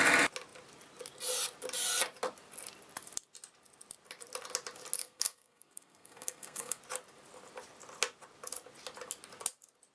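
A drill press boring through a glued wooden pulley wheel stops about half a second in. After that come scattered light clicks and knocks as the wooden wheels, steel washers and steel rod of a pulley are fitted together by hand.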